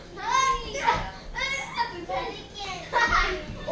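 Children shouting and squealing in high voices while they play, with a few soft thuds of pillows hitting.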